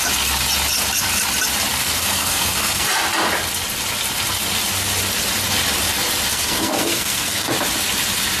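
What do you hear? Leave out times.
Stir-frying in a wok: glass noodles, napa cabbage and freshly added egg sizzle steadily in hot oil. Now and then a metal spatula scrapes and knocks against the pan as the food is turned.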